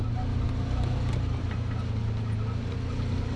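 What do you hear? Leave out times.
A vehicle engine running at a steady, unchanging speed, heard from inside the cab while driving over dirt, with a few faint clicks and rattles.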